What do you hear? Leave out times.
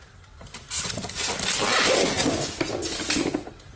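Induction cooktop being handled and lifted out of its styrofoam packing tray.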